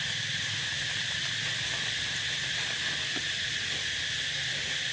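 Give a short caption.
Steady, high-pitched drone of a tropical insect chorus, with faint, scattered rustles of dry leaves underneath as macaques shift about on the leaf litter.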